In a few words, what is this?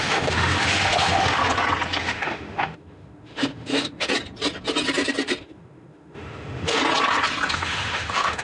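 crushing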